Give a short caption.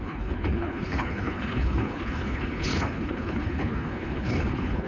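Hong Kong double-decker tram, a sixth-generation teak-bodied car, running on street track with a steady low rumble and irregular sharp knocks from its wheels on the rails.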